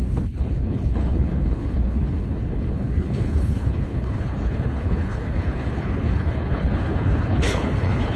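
Steady low rumble of a huge explosion's aftermath, picked up by a phone microphone, with a short sharp crackle near the end.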